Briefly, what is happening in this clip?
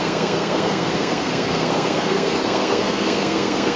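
Steady, loud machinery noise of a ship's engine room.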